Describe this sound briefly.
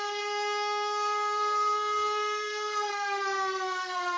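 1920s Sterling Little Giant electric siren with twin 12-port rotors, running on 120 V instead of its rated 240 V, wailing loudly.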